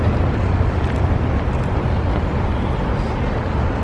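Outdoor city ambience: a steady low rumble with an even hiss over it, and no single sound standing out.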